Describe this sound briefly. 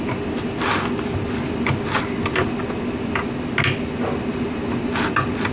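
Light, irregular clicks and ticks of a screwdriver working a corner screw out of a metal charger chassis, over a faint steady hum.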